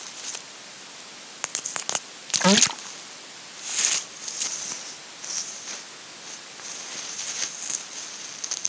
Mollerup skov, Risskov, Danmark - Under water recording of lake in Mollerup Forrest
Drips and splashes from the microphone landing in the water of a small lake. Also contains sounds from the microphone touching the stone and plants on the bottom of the lake.
Recorded using a Hydrophone for under water recordings.